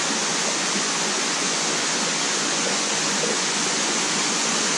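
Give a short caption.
Tall waterfall and the rocky stream below it rushing steadily.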